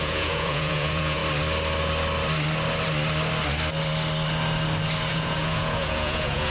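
A hedge trimmer's motor running as it cuts into an overgrown bush. About three and a half seconds in, a string trimmer takes over, edging along a sidewalk.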